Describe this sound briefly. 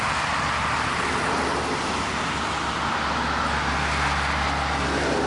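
Road traffic noise.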